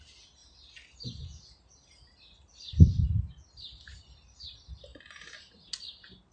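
Small birds chirping repeatedly in the background, with a dull low thump about three seconds in.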